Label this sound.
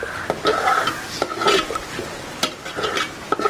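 stirring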